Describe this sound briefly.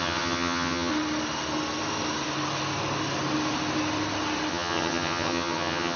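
Electric arc welding on heavy steel: a steady hiss of the arc over a constant machine hum.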